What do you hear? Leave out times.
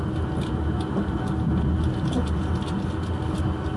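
Sleeper train running at speed, heard from inside the carriage: a steady low rumble of wheels on the track with occasional light clicks.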